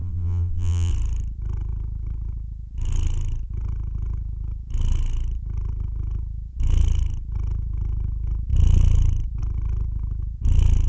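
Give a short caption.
Sleeping domestic calico cat purring.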